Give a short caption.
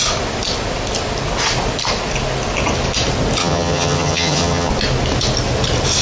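Close-up eating sounds: chewing and mouth noises, with fingers mixing rice and fish curry on a steel plate giving scattered small clicks and squelches.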